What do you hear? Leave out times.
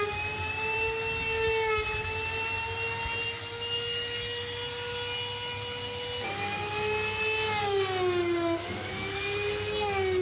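Corded handheld power tool sanding a solid-wood slab.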